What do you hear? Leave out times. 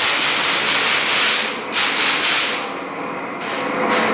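Aluminium grill-making machine running, with a metal strip passing through its rollers and bladed slitting drum: a loud steady mechanical clatter and hiss with frequent sharp metallic clicks and rattles.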